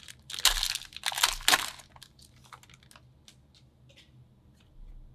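Foil wrapper of a Topps Tier 1 trading-card pack torn open and crinkled: a burst of crackling lasting about a second and a half, then a few faint ticks.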